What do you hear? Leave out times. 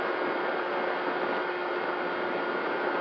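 Electric motor and propeller of a radio-controlled FPV model plane in flight: a steady whine over a hiss of rushing air.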